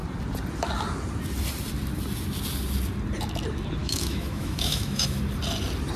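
Cats chewing dry kibble: short, crackly crunches scattered irregularly, more of them in the second half, with a sharp click about half a second in, over a steady low background rumble.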